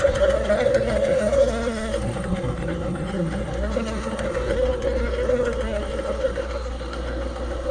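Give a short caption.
Axial SCX10 III Jeep Gladiator RC crawler's 2300kv brushless motor and gearbox whining as it crawls over rocks, the pitch rising and falling with the throttle.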